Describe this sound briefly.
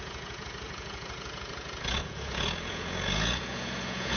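Yanmar US45 tractor's diesel engine on a test run after repair.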